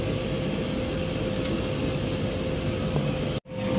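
Steady restaurant room noise with a constant hum, such as air conditioning or a fan. The sound drops out for an instant about three and a half seconds in, and a few faint clinks follow near the end.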